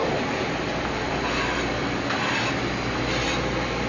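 Steady fan hum with a low drone, the running ventilation noise of a commercial kitchen, with a faint click a little after two seconds in.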